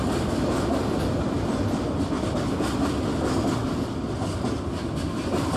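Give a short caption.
A train running past on the station tracks, a dense steady rumble with wheels clicking over the rails.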